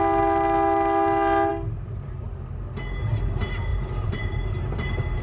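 16-inch-gauge park train's horn sounding one long, steady chord-like blast of about two seconds that cuts off, over the low rumble of the running train. From about two and a half seconds in, the wheels click over the rail joints at a steady pace, about one click every half second or so.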